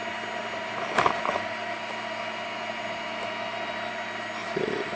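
Geeetech MeCreator2 3D printer's cooling fans running with a steady whirring hum while the hotend heats. A brief knock about a second in.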